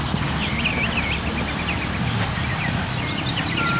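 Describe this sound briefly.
Small birds chirping repeatedly over a steady low rumble.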